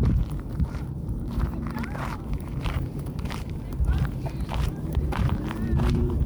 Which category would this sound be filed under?
Soundscapes > Nature